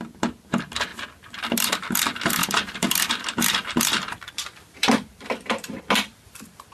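Screwdriver turning terminal screws in a plastic solar-panel junction box: a run of small, irregular clicks and scrapes, with a couple of sharper taps about four and a half and five and a half seconds in.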